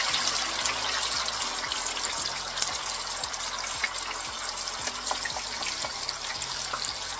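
Parboiled potatoes just lowered into hot oil in an electric deep fryer: the oil bubbling and sizzling hard with a dense crackle, easing gradually as the surface moisture cooks off.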